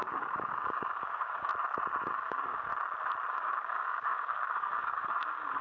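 Steady hiss of a camera microphone held underwater, with scattered faint clicks and low knocks.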